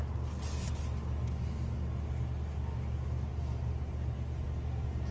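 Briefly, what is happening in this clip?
Steady low background hum.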